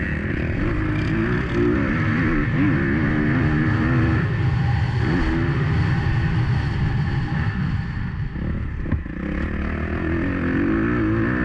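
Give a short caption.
250 cc motocross bike engine heard close up from an onboard camera, revving hard and dropping back over and over as the throttle is worked through the lap.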